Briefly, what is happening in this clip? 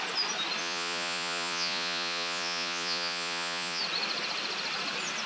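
Eurasian wren singing: repeated long songs of rapid, high trills and sharp notes.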